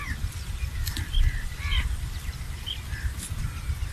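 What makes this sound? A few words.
birds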